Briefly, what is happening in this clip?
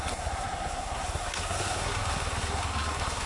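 Yamaha Serow's air-cooled single-cylinder four-stroke engine running steadily at low revs, with a few brief clicks.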